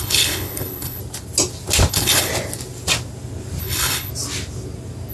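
Hands handling things on a kitchen counter: soft rustles and scattered light taps, with one sharp knock about one and a half seconds in.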